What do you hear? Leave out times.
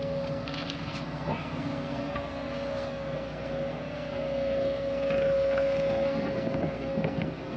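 Volvo excavator's diesel engine running under varying load, its steady hum and hydraulic whine rising and easing as it works.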